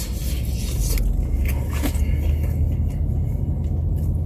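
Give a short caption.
Crunchy bites and chewing of fried chicken, with a few crackling rustles of a paper food box, over a steady low hum in a car's cabin.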